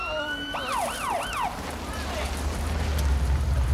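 Police car siren giving a short wail that rises and holds, then a few quick yelps, cutting off before two seconds in; a vehicle's low engine rumble then grows louder.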